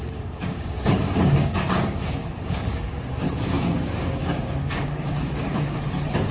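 Dennis Eagle Elite 6 garbage truck's diesel engine running at low speed with a steady low hum. A few short knocks come over it about a second and a half, one and a half and four and a half seconds in.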